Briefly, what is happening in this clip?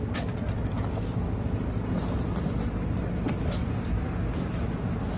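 A steady low engine rumble, with two sharp knocks.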